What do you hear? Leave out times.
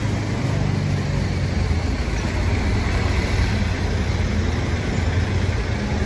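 Steady street traffic noise, with car engines running and an even rumble and hiss that hold throughout.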